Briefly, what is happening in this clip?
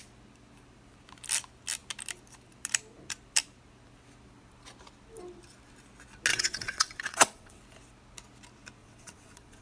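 Olympus PEN EE-S half-frame film camera being handled: scattered sharp, small mechanical clicks and knocks.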